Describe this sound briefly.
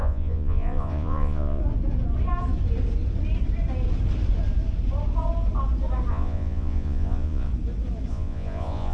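Passenger ferry's engine running with a steady low rumble, heard from the open deck as the boat nears the pier, with people talking over it.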